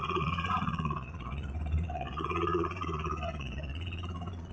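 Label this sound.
boat engine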